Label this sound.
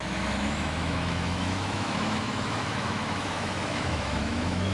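truck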